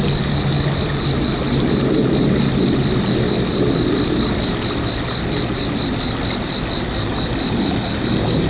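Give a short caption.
Outdoor riverside ambience.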